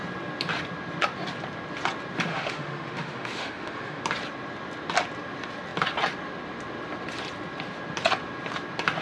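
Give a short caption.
A spoon clicking and scraping against a ceramic bowl at irregular moments as raw shrimp are mixed with seasonings, over a steady high-pitched hum.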